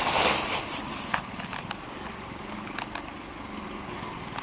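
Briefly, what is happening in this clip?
Irregular crackling, rustling and knocking as dry and damp feed meal is worked by hand in a plastic basin.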